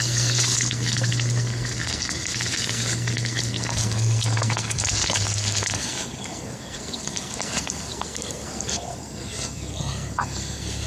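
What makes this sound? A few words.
frying food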